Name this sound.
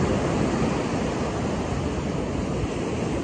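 ocean waves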